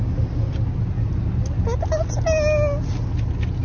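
Steady low outdoor rumble, with a brief high-pitched vocal sound about two and a half seconds in.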